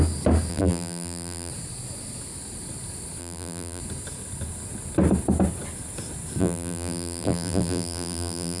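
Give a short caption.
Rubber intake manifold gaskets being pressed by hand into the manifold's grooves.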